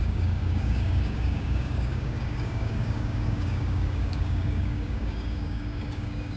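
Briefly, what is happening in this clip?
Diesel engines of heavy road-construction machinery running under load with a deep, steady rumble.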